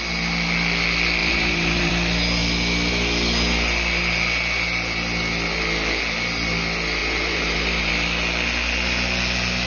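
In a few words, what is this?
orbital polisher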